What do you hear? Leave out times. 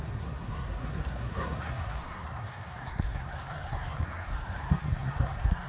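Insects calling.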